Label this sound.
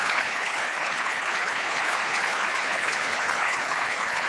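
applause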